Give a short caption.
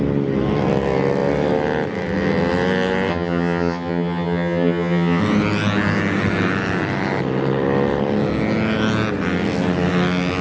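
Several racing motorcycles running hard around the circuit, their engine notes overlapping. The pitch repeatedly climbs and drops as they rev, shift and brake for corners.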